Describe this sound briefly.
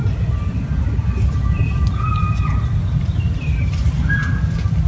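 A few short, high chirping calls from animals in the surrounding trees, over a low steady rumble.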